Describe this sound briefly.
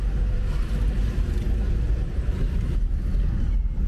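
Steady low rumble of a moving car heard from inside its cabin: engine and road noise while driving.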